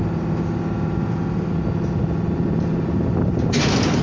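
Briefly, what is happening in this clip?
A boat's engine running steadily and loudly while under way on the river, with the rush of noise that goes with it. A few sharp knocks cut through it now and then.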